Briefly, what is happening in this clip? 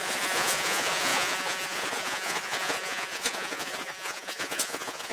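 Heavy rain falling, a loud, dense patter made of many fine crackling drops.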